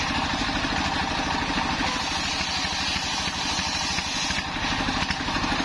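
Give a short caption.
Single-cylinder diesel engine running steadily, driving a homemade table circular saw that is ripping a waru (sea hibiscus) log lengthwise into boards, the blade's cutting noise over the engine.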